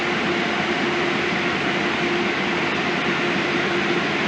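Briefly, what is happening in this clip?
Trenhotel sleeper train and its locomotive running during a slow shunting move into the station platform: a steady, unbroken hum with a constant mid-pitched tone.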